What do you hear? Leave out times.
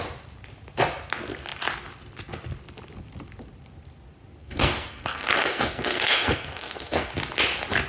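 Orange slime full of small foam beads being squeezed and kneaded by hand, crackling and clicking.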